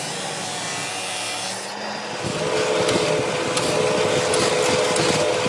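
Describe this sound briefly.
Curved truck brake lining being ground or sanded on a machine, a steady rasping for most of the time.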